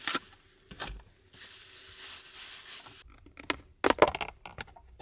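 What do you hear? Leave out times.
Rustling and scraping of clothes and bedding as people move about in a cramped space.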